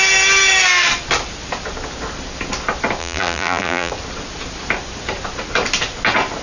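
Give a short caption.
Small battery-powered electric screwdriver driving screws down into an aileron control horn.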